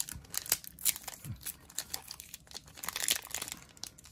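Foil wrapper of a Digimon Card Game booster pack crinkling and tearing as it is pulled open by hand, in quick irregular crackles.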